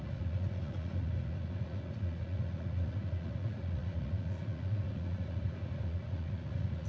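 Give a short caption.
Steady low rumble with a hiss over it, from a kitchen stove running under a wok of oil and melting sugar while it is stirred with a wooden spoon.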